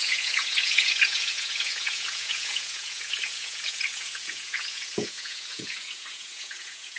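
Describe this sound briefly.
Perch fillets frying in two pans, lightly breaded pieces in olive oil and plain fillets in butter.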